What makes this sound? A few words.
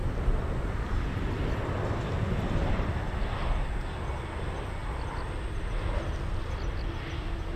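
jet airliner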